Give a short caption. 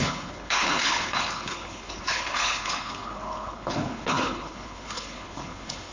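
Irregular metallic clanks and knocks as a jack or stand is handled and set under a steel truck bed frame, some strikes ringing briefly.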